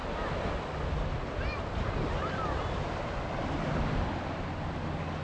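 Small surf washing up on a sandy beach in a steady hiss, with wind rumbling on the microphone and faint, distant voices of people in the water.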